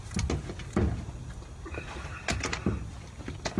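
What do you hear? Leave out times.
Irregular metallic clanks and knocks of tools and parts being handled at a Volvo truck's starter mounting, about a dozen sharp knocks, a few with a brief ringing.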